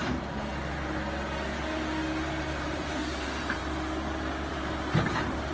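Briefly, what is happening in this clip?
Sumitomo S265 excavator's diesel engine running steadily under load as the machine turns around, with scattered clicks and crackles from the machine over the hum.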